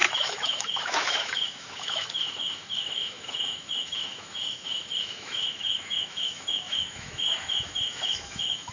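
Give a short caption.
Insects chirping steadily in a fast regular pulse over a continuous high buzz.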